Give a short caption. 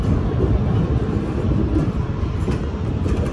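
Sydney Trains Waratah double-deck electric train running past, with a steady rumble of wheels on rail.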